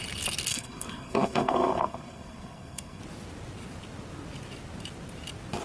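Small metal airbrush parts being handled as the rear handle is unscrewed and taken off. There is a light scraping at the start, then a few quiet metallic clicks and clinks about one to one and a half seconds in.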